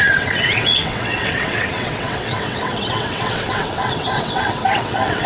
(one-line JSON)
{"title": "Mooste lake, Põlvamaa", "date": "2011-05-08 04:00:00", "description": "Dawn chorus, early May, south Estonia, Sony M10", "latitude": "58.16", "longitude": "27.18", "altitude": "38", "timezone": "Europe/Tallinn"}